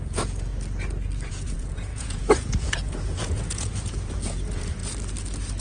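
Puppies panting and whimpering, with a scatter of short, sharp yips and scuffles.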